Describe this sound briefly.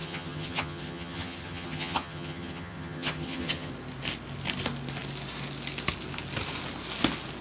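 Plastic bubble wrap crinkling as hands handle and pull at it, with irregular small crackles and clicks.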